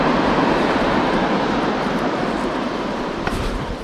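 Steady outdoor rushing noise that slowly fades out, with a faint click or two near the end.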